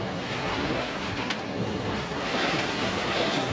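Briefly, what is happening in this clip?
Water rushing along a sailboat's hull and bow wave while under sail, with wind buffeting the microphone. The rush swells and eases in repeated surges.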